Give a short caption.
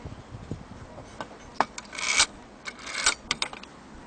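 A brass longcase clock movement being handled, with irregular metallic clinks, knocks and the jangle of its hanging chains.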